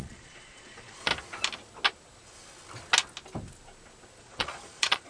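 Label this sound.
boat cabin gear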